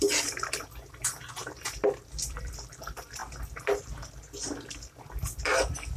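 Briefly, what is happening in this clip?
Metal ladle stirring pork pieces in a saucy stew in an aluminium pan.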